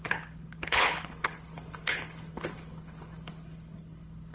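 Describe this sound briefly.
Irregular plastic clicks and short clattering rattles from a portable CD player's plastic casing being handled and turned over in the hands, with a few louder clusters of clicks.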